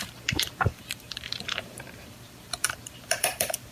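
Metal dental hand scaler scraping and popping tartar off a dog's teeth: a scattered run of short, sharp clicks and scratches, the loudest cluster about three and a half seconds in.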